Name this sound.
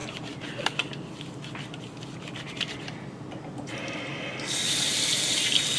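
faucet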